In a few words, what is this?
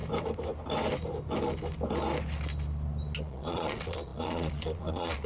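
ferro rod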